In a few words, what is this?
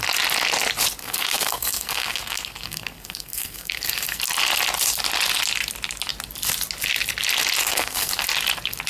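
slime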